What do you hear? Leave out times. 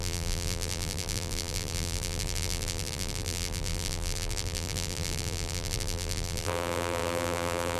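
Small grains pouring into a container, a dense hissing rattle of fine ticks.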